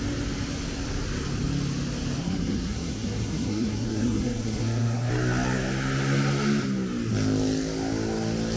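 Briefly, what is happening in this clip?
Steady road traffic, engines running.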